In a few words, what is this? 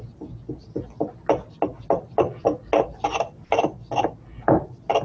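mortar and pestle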